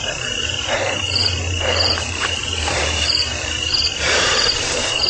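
Night insects, typical of crickets: a steady high trill with short, higher chirps repeating about once or twice a second, over intermittent soft rustling.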